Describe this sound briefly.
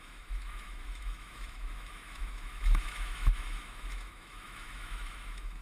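Mountain bike riding fast down a rocky, gravelly trail, recorded on a helmet camera: wind buffets the microphone, tyres crunch over loose stones, and the bike knocks sharply over rocks.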